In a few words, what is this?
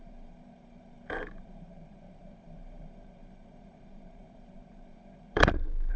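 speargun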